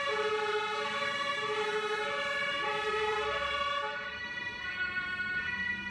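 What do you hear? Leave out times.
German two-tone emergency-vehicle sirens (Martinshorn) on a passing ambulance and fire engines, taking turns steadily between a low and a high note.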